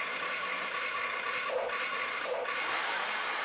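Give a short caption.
Electric gear motors of a Huina 1593 RC excavator whining as it works its boom, arm and grapple claw.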